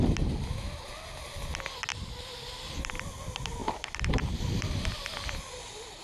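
Rappelling down a rock face, heard from a camera worn on the climber: low rumbling knocks as the body swings and the feet push off, one just after the start and another about four seconds in, with scattered sharp clicks and scrapes from the rope, the metal gear and the shoes on the rock.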